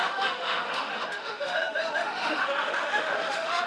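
Live comedy-club audience laughing, many voices together.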